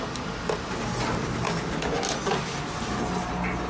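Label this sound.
elevator button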